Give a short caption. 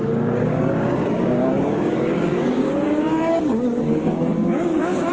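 A group of Kawasaki Ninja sport motorcycles running close together, several engines revving at once so that the pitch keeps rising and falling in overlapping sweeps.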